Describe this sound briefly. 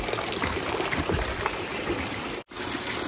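Hot spring water trickling and pouring steadily, a thin stream falling into a wooden soaking tub. It comes in several short stretches that cut off and change level abruptly.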